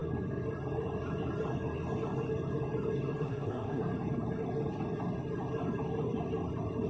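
Steady mechanical hum with one constant mid-pitched tone over a noisy background drone.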